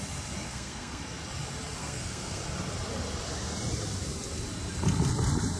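Steam locomotive hauling a passenger train, working hard as it approaches, its exhaust a steady low rumble. A louder rush of noise comes about four and a half seconds in.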